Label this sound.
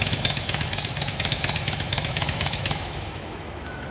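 motorcycle engine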